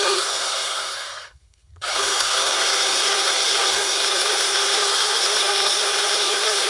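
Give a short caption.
Small electric motor of a Huina 1/14 RC concrete mixer truck whining steadily as it turns the mixing drum.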